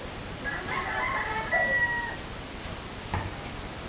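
A rooster crowing once, a pitched call of about a second and a half that ends on a held note. Near the end comes a single thump, a basketball bouncing on concrete.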